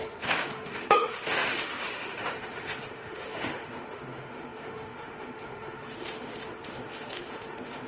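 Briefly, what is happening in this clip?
Steady hum of a room fan.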